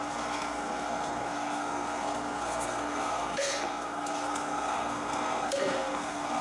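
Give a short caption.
Cabela's Carnivore 3/4 HP commercial-grade electric meat grinder running steadily under load, its motor whining while it grinds raw meat fed in with a plunger.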